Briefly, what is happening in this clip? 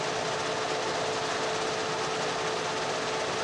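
Automatic industrial sewing unit (GM-550) stitching a straight seam, running steadily with a constant whirring hum.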